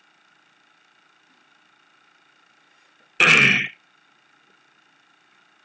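A man clears his throat once, loudly and briefly, about three and a half seconds in, over a faint steady hum.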